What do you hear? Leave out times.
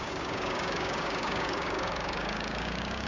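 Fordson Major E1A tractor's four-cylinder diesel engine running hard.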